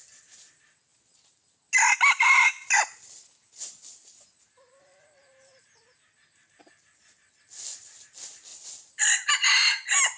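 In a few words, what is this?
rooster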